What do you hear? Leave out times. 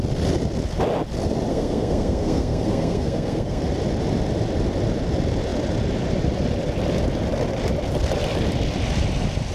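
Wind buffeting the microphone and tyres rolling on asphalt as a speed trike runs fast downhill: a loud, steady rushing.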